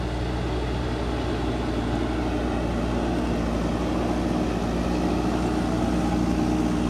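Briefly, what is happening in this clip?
JCB backhoe loader's diesel engine running under load as the machine pushes soil with its front bucket.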